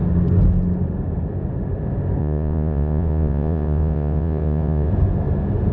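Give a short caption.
Interior of a Porsche 718 Cayman at expressway speed.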